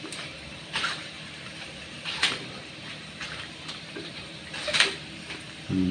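Kerupuk puli crackers frying in oil in a wok with a faint sizzle, a metal spatula scraping against the wok three times as the crackers are pressed and turned. Near the end a short, steady, low-pitched hum-like sound, the loudest thing here.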